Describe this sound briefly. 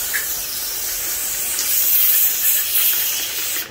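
Pressurised spray hissing steadily through a chainsaw carburetor as it is flushed out with brake cleaner and compressed air.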